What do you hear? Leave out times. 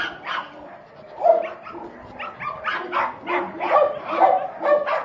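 Dogs barking over and over.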